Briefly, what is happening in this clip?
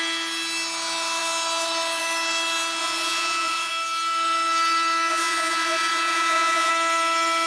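DeWalt 20V XR cordless compact router running at full speed with a 1/4-inch roundover bit, cutting a rounded edge on a pine cabinet door. A steady high whine with small changes in level as the cut goes along the edge.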